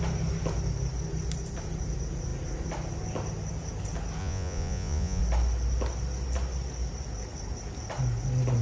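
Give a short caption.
Crickets chirping steadily in a single high unbroken trill.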